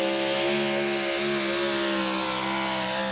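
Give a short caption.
Engines of competition pulling tractors and a modified four-wheel-drive pulling truck running hard under load.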